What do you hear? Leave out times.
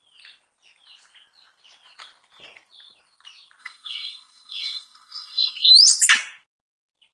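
Short, faint, high chirping calls.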